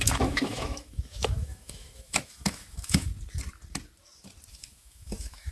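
Wood knocking and clattering as pieces of firewood are handled and pushed into a stone hearth: a busy run of knocks at first, then single sharp knocks spaced about half a second apart.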